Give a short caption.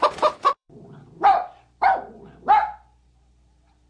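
A run of farm animal calls cut one after another with short gaps.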